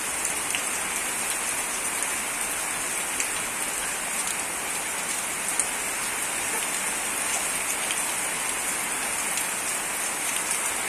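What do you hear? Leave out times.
Rain falling steadily on a street, a continuous hiss.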